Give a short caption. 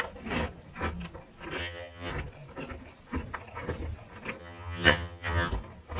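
Small hand screwdriver driving the tiny screws that hold a replacement battery in a MacBook's lower case: faint scattered clicks and scrapes of the tip on the screw heads and plastic.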